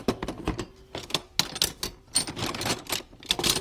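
Metal hand tools (pliers, wrenches, locking pliers) clinking and clattering against each other in a plastic tote as they are rummaged through by hand, an irregular run of sharp clanks.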